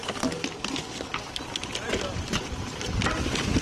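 Mountain bike rolling fast over leaf-covered dirt singletrack: a steady rush of tyre and trail noise with many sharp, irregular clicks and rattles from the bike.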